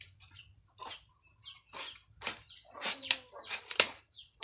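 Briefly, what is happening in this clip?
A short-handled blade chopping and scraping into dry soil.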